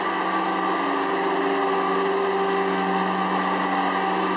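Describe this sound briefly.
Electric scissor lift's motor and hydraulic pump running with a steady hum.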